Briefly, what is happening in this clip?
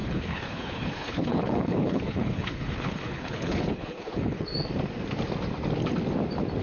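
Wind buffeting the microphone of a moving motorcycle, a loud gusty rumble that swells and drops, with the bike running over a gravel road underneath.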